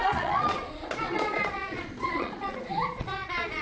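Many children's voices overlapping at once as a class reacts together, loudest at first and dying down toward the end.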